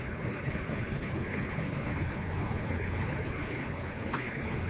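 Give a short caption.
Intercity bus driving along a highway, heard from inside the front of the cabin: a steady engine and road-noise drone.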